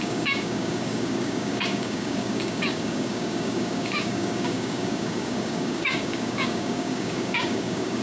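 Domestic cat chattering at prey it is watching, a moth on the window: about eight brief, high squeaks and clicks, spaced irregularly, one or two at a time.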